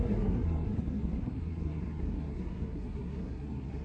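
An engine running steadily, its sound mostly low-pitched, easing slightly in loudness during the first second.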